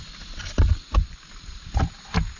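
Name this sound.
knocks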